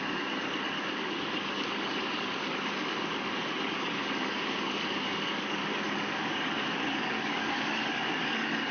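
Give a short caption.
Diesel passenger train's engine running as the train crosses the road slowly at close range, with a steady drone.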